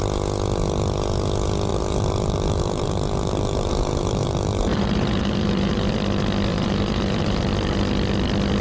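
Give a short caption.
Coleman CC100X mini bike's 179cc single-cylinder snowblower engine running hard with no exhaust pipe at near top speed.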